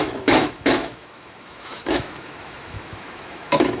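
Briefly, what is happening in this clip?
Metal cookware clanking against a frying pan while eggs are being fried.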